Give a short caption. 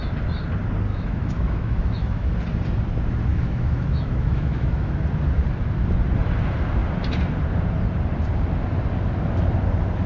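Waterfront outdoor ambience.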